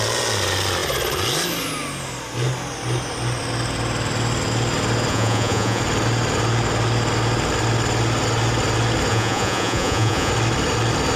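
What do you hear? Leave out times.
John Deere 6030 pulling tractor's turbocharged diesel engine at full throttle under load.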